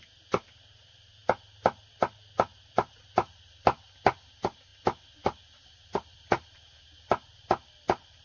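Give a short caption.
Steady rhythmic chopping.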